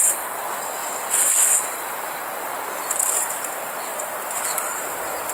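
Dry reed nest material crackling and rustling in a few short bursts as a common crane works its bill in the nest, against near silence.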